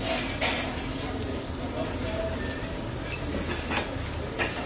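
Food sizzling on a hibachi griddle, a steady hiss over a low rumble, with a few sharp clinks about half a second in and again near the end.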